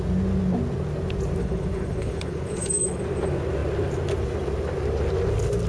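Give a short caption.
Jeep engine and drivetrain running steadily at low speed, heard from inside the cab while crawling along a dirt trail.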